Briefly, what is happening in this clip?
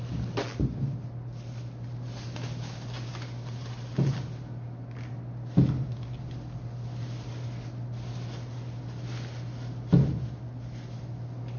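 Thin plastic bag crinkling as a filled plastic açaí cup is wrapped and handled, with five sharp knocks of the cup against a metal counter.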